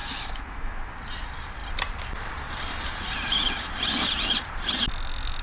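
Micro-scale RC rock crawler's small electric motor and gear drivetrain whining in short bursts under throttle, with the pitch rising and falling around the middle of the climb.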